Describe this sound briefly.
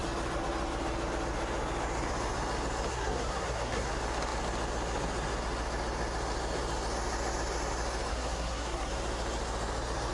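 Scania 143M truck's V8 diesel engine running at a steady speed, a constant low drone with no changes in pitch or level.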